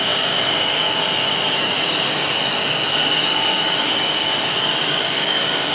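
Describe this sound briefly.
Makeup water pump running steadily with a high whine, pumping water into a chilled-water line.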